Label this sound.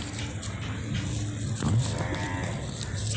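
cow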